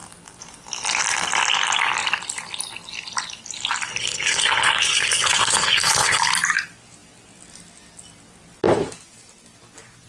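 Water poured in a thin stream into flour in a glass dish, in two runs with a short break between, the second ending loudest. A single sharp click about eight and a half seconds in.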